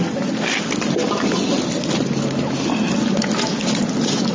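Hands rubbing masala paste onto a whole raw chicken in an aluminium pot: soft, faint handling and patting sounds, with a sharp knock right at the start and a smaller one just under a second in.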